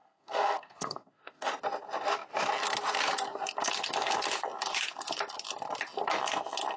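Thin clear plastic blister packaging crackling and clicking as an action-figure backpack is pried out of its tray by hand, starting about half a second in.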